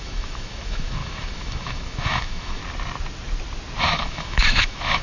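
Close handling noise: a short scratchy rustle about two seconds in, then a few more rustles around four seconds in with one sharp click in the middle, likely from handling the spinning rod and reel.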